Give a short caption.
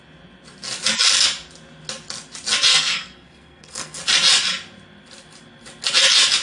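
Kitchen knife chopping fresh green herbs on a glass cutting board.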